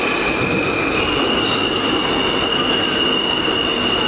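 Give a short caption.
Kawasaki R160 subway train arriving at an underground station, a steady loud rumble of wheels on rail as it runs in alongside the platform.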